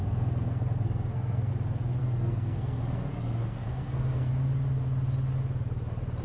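Motorbike engine running steadily under way, a constant low hum with a brief dip in level about three seconds in before it picks up again.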